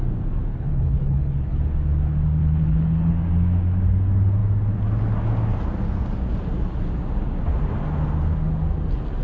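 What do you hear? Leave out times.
Car driving on city streets: steady road and tyre noise.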